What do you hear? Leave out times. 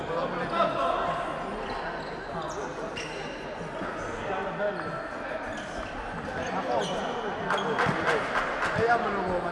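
Basketball game sounds in a large hall.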